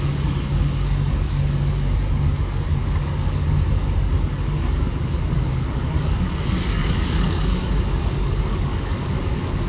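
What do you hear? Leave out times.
Steady low rumble of tyres and engine heard from inside a car cruising on a freeway.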